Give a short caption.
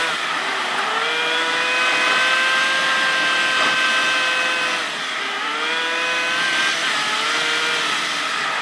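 Car engine heard from inside the cabin, sped up with the time-lapse footage so that it sounds like a high-pitched motor whine. Its pitch rises and falls over and over as the car accelerates, shifts and slows.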